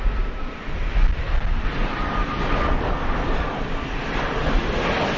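Airbus A320-family airliner's jet engines on landing approach: a steady rumble with a faint whine for a few seconds early on, mixed with strong wind buffeting on the microphone.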